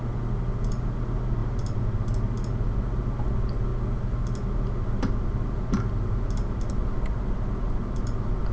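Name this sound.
computer mouse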